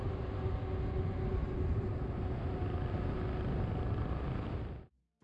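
Motorcycle cruising at road speed: a steady engine drone under heavy wind and road noise. It cuts off abruptly about five seconds in.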